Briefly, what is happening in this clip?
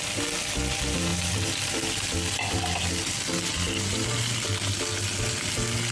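Gyoza frying in an uncovered nonstick frying pan, a steady sizzle from the oil and water in the pan.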